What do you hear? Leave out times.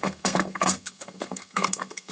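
Screwdriver undoing the small screws of a metal LED floodlight's front cover: irregular clicking and scratching of the tip in the screw heads.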